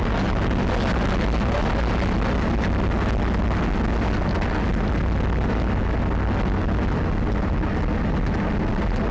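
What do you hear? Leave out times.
Monster truck's engine running loud and steady as it drives, heard from inside the cab, the recording overloaded and distorted.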